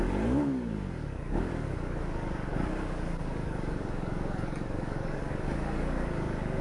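KTM Duke 390 single-cylinder engine: a quick throttle blip that rises and falls in pitch in the first second, then running steadily at low revs as the bike rolls slowly.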